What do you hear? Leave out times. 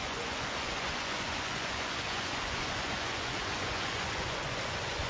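Waterfall pouring over rock ledges right at the microphone: a steady, loud hiss of falling and splashing water.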